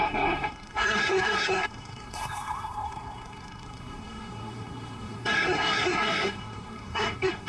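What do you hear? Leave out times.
A vehicle horn honking in repeated bursts, each a rapid warbling run of tones, over a steady engine drone.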